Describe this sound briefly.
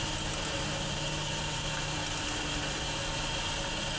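Jakobsen SJ30 surface grinder running: a steady motor hum and high whine over an even hiss, with a few light ticks.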